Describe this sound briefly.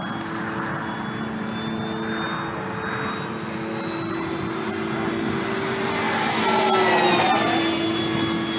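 Electric brushless motor and propeller of a 1700 mm FMS Corsair RC warbird in flight: a steady propeller hum with a thin high motor whine.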